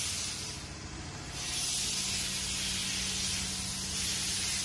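Steady hissing workshop noise with a faint low hum underneath; the hiss dips briefly about a second in, then returns.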